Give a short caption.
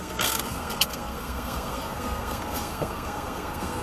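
Car running slowly through snow, heard from inside the cabin: a steady low rumble of engine and tyres as it slows to a stop.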